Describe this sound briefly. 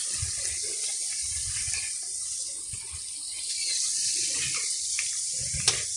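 Steady rushing of a broad river flowing under a suspension footbridge.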